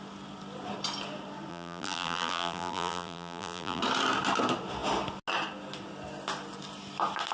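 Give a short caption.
Metal perforated skimmer scraping and clinking against a metal kadai while fried masala peanuts are lifted out of hot oil.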